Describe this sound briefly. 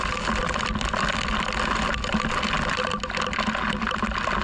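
Heavy rain and tyre spray on a wet road heard from a moving motorcycle, a steady wash of water noise with the motorcycle's engine running underneath.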